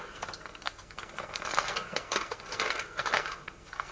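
Rustling and quick light clicks of kitchen items being handled while a seasoning is fetched, with no voice.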